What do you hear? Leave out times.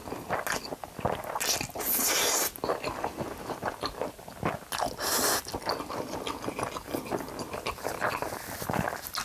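Close-miked eating sounds: Chapagetti black-bean noodles slurped in several loud rushes, between which come continuous wet chewing and crunching of kimchi.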